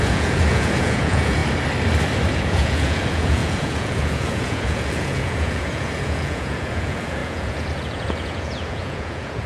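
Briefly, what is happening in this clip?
Freight train of rail tank wagons rolling past close by, a steady rumble of wheels on rail.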